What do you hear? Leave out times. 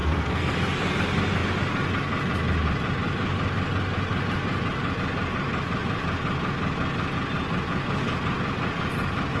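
Otokar M-2000 minibus's air-cooled Deutz F4L912 four-cylinder diesel running with a steady, noisy drone, heard from inside the passenger cabin.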